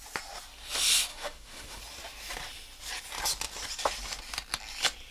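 A picture-book page being turned by hand, with a papery swish about a second in, followed by scattered small rustles and clicks as the paper is handled and flattened.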